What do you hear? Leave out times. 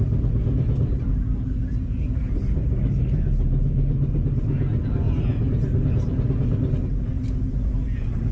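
A car's engine running steadily at a crawl, heard from inside the cabin as a low drone.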